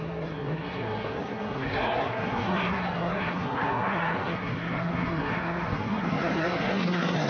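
NASCAR Cup stock cars' V8 engines droning out on the oval, several engine notes at once with pitches slowly rising and falling, growing louder toward the end.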